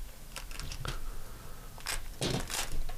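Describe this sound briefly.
A foil trading card pack crinkling and tearing open, with the cards handled.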